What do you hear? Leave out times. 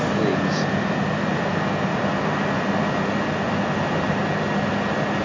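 Steady electrical hum of a Class 375 Electrostar electric multiple unit standing at the platform with its equipment running, holding two constant tones, one low and one high.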